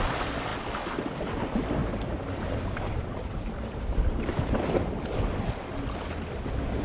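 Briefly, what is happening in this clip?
Small sea waves lapping and washing over a rocky shore.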